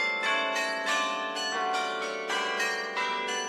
Dunkerque (département du Nord)
Carillon - beffroi du Dunkerque
Maître carillonneur : Monsieur Alfred Lesecq
France métropolitaine, France, 27 June